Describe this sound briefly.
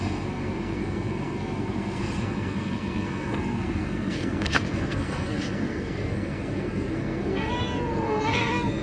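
British shorthair kitten meowing several times in quick succession, short high calls that waver in pitch, asking to be put by its mother to nurse, over a steady low rumble.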